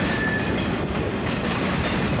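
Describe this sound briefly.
A freight train of flatcars loaded with long welded rail rolls past, its wheels running loudly on the rails.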